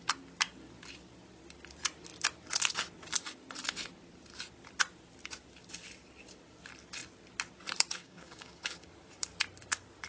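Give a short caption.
Hands stretching, squishing and folding glossy metallic slime, making frequent short, sharp clicks and pops.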